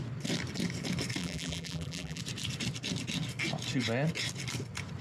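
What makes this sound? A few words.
fish scaler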